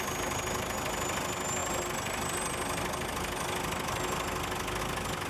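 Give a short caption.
Boat engine running steadily under way, mixed with a dense rush of wind and water.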